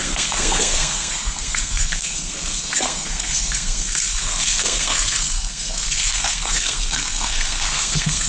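Water splashing and trickling as a hooked crappie is brought to the surface and scooped aboard in a landing net.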